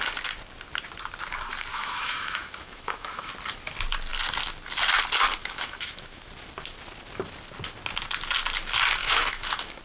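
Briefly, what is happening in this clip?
Plastic and foil card packaging crinkling and tearing as Panini Prizm hobby boxes are opened and their foil packs handled and stacked, in a string of short rustling bursts.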